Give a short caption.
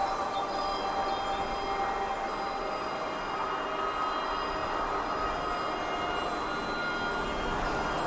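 Soft chimes ringing, with several held notes overlapping, over a steady wind.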